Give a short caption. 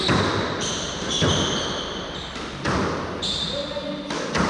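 Squash rally: the ball is struck by rackets and hits the walls in a string of sharp impacts, while sneakers squeak briefly and often on the wooden court floor.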